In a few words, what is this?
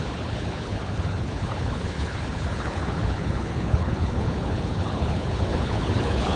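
ocean waves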